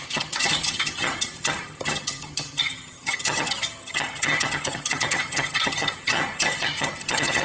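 Popcorn kernels popping in hot oil in a covered pan: a dense, irregular run of sharp pops at full popping, many each second.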